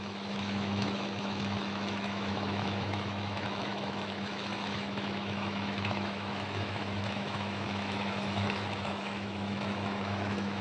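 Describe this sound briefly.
High-voltage transmission line fault: sustained power arcs burning at the crossarms of a steel lattice pylon. It is a loud, steady deep electrical buzz under a constant crackling hiss, unbroken throughout.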